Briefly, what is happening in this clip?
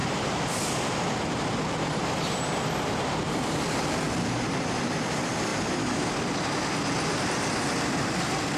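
Diesel buses running and pulling away: a steady, loud mix of engine and traffic noise with no pauses.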